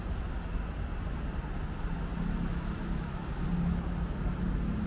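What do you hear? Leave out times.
Steady low rumble of road traffic, with engine hums that swell and fade.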